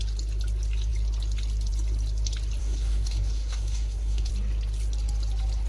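Water from a chrome sensor tap running steadily onto hands and splashing into a ceramic undercounter basin, over a steady low hum.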